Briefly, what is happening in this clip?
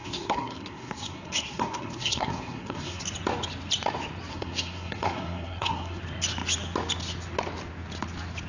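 Tennis rally on a hard court.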